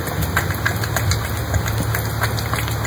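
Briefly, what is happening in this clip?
Cat eating wet food from a bowl: irregular soft clicks and smacks of chewing and lapping.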